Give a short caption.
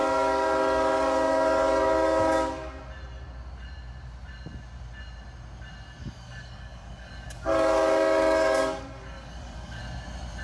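Norfolk Southern GE ES44DC diesel locomotive's multi-chime air horn sounding the grade-crossing signal as the train approaches: two long blasts, a short one.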